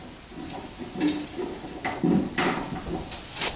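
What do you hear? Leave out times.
Footsteps and scattered light clicks and knocks of a person moving about a small room.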